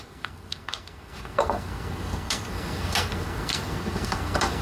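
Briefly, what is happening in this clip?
Keyang cordless impact wrench on a rear brake caliper bolt: the motor whirs up.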